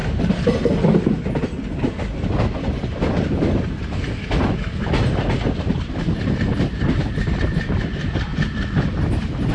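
Passenger train running at speed, heard from the open doorway of a coach: a steady rumble with the wheels clattering irregularly over the track.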